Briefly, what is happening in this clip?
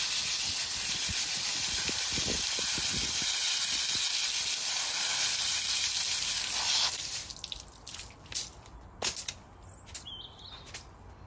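Garden hose spraying water over a washing brush to rinse grit off it.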